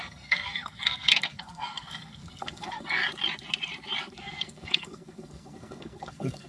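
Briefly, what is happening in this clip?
Water sloshing and splashing, with many irregular small clicks and scrapes, as an arm gropes for a mud crab in a flooded hole under rocks.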